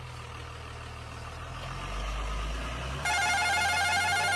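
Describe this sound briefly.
Truck engine running.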